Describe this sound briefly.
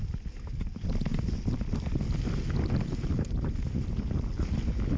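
Wind buffeting the microphone of a camera on a mountain bike riding fast downhill, with the tyres and bike knocking over the dirt trail.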